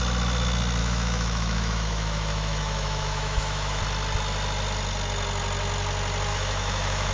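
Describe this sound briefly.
Farm tractor engine running steadily while the tractor powers a Weed Badger rotary weeder through the soil, with a few faint clicks.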